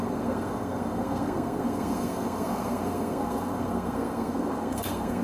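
Steady low room hum, with a single sharp click near the end as a stemmed glass is set down on a metal coaster.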